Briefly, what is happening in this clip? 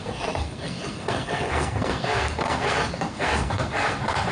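Utility knife blade slicing through a self-adhesive vinyl wall-sticker sheet and its paper backing.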